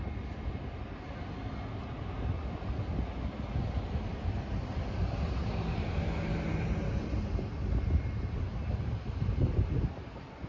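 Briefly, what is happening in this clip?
Steady city street traffic noise with a low, uneven wind rumble on the microphone.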